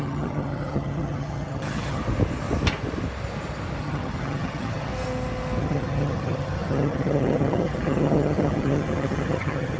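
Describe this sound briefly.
Caterpillar E120B hydraulic excavator's diesel engine running steadily under load while it digs and swings.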